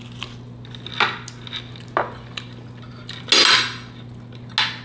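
Cutlery clinking against a plate several times in short separate clinks, the loudest a quick double clink about three and a half seconds in.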